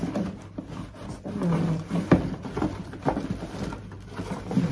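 Plastic wrapping rustling and stainless steel pots knocking as a cookware set is packed back into its cardboard box, with the sharpest knock about two seconds in.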